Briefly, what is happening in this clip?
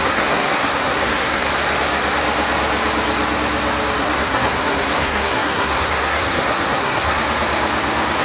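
2006 Yamaha Royal Star Venture's 1294 cc V4 engine idling steadily.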